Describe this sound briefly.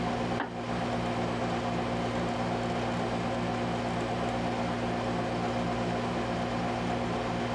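Steady low electrical hum and buzz from a VHF ham transceiver's speaker during a gap between transmissions on a repeater net.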